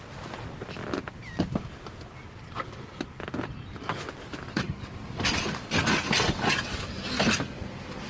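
Folding camp cot being assembled by hand: its metal end bars sliding into the fabric sleeves and snapping onto the leg brackets, with a few sharp clicks and clacks, the loudest about five seconds in, followed by scraping and rustling.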